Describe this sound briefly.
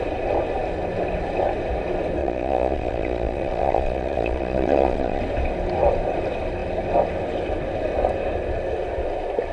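Muffled underwater water noise heard through a submerged camera in a swimming pool.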